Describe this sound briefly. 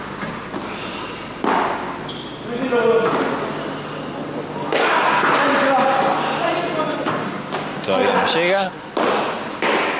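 A padel rally.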